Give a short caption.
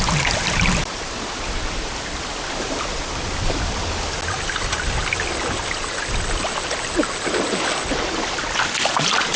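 Shallow stream trickling over rocks.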